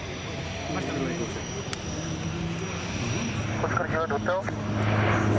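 Cessna 208B Grand Caravan's single PT6A turboprop engine at takeoff power as the plane lifts off and climbs away, growing steadily louder, with a low propeller drone that strengthens over the last couple of seconds.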